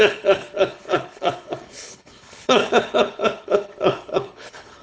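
A man laughing in two bouts of quick, rhythmic chuckles, the second starting a little under three seconds in.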